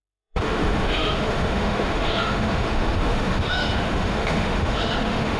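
A cat meowing four times, short calls that fall in pitch, a second or so apart, over steady background noise that begins about two-thirds of half a second in. A single sharp click falls between the third and fourth meows.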